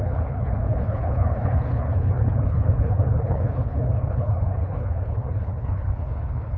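Airliner engine noise from an aircraft passing close by: a loud, steady rumble with deep bass that slowly fades over the last couple of seconds.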